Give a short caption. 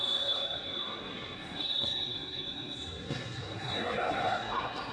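Indoor volleyball rally in a large, echoing gym: the ball is struck and bounces, shoes squeak repeatedly in short high chirps on the hardwood court, and players shout to one another.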